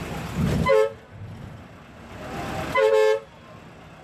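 Vehicle horn honking twice: a short toot about a second in, and a slightly longer one about two seconds later.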